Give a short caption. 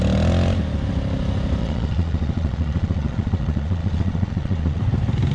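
Dirt bike engine running steadily under load, its pitch rising and falling with the throttle.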